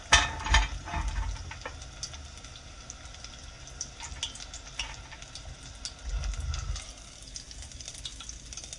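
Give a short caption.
Breaded cheese pork cutlets deep-frying in oil in a stainless steel pot, the oil crackling and sizzling, with a few sharp clicks of metal tongs as the cutlets are turned and lifted out.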